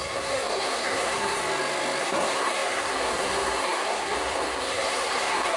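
Handheld electric hair dryer switched on, its motor whine rising as it spins up, then blowing steadily with a loud rush of air; near the end it is switched off and the whine falls away as the motor winds down.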